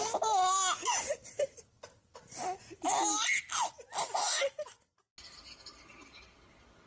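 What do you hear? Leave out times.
A baby laughing in three long bursts of high-pitched giggling, with short pauses between.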